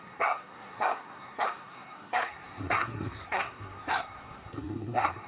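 A shepherd dog barking steadily at a decoy in a protection exercise, about eight sharp barks at a rate of roughly two a second, as the dog guards the helper and holds him in place.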